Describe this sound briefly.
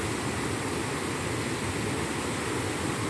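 White water of a fast river rushing over rocks and a low cascade: a loud, steady, unbroken rush.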